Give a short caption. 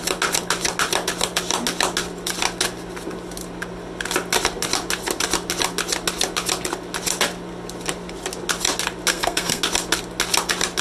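A deck of tarot cards being shuffled by hand: quick runs of soft card flicks and slaps in four bursts, with brief pauses between them.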